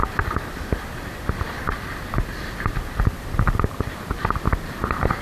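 Irregular knocks, clicks and scrapes of a caver squeezing through a tight rock crawl: helmet, gear and suit bumping and rubbing against the rock close by.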